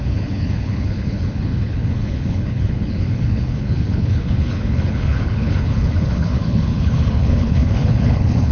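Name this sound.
freight train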